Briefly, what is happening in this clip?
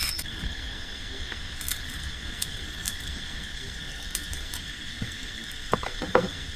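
Cleaver blade chopping garlic against a wooden cutting board.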